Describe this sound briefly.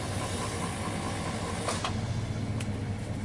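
An engine idling steadily, a low even hum.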